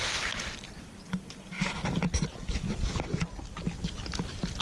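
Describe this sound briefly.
Dog eating raw chicken skin and sheep offal from a plastic tray: irregular wet chewing and smacking, with scattered clicks of teeth.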